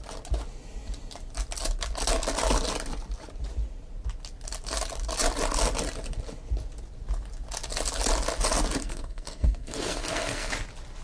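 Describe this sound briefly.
Foil wrappers of Panini Prizm football card packs being torn open and crinkled.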